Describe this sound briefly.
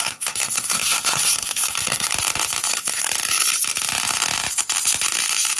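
Electric arc welder crackling steadily as a steel rock slider is welded onto a Jeep frame.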